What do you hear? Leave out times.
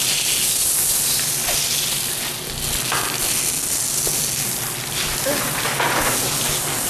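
Paper bags rustling and crinkling as many people handle them.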